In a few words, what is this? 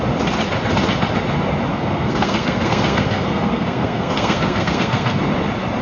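diesel locomotive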